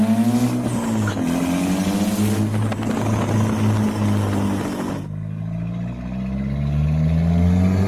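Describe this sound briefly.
Volkswagen GTI's turbocharged 2.0 TSI four-cylinder, straight-piped through a PVC pipe, accelerating loudly. The engine note climbs with the revs and drops back at each gear change, several times over.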